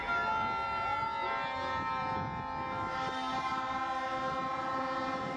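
Several plastic fan horns (vuvuzela-type) blown at once: overlapping steady blaring tones at different pitches, some bending slightly.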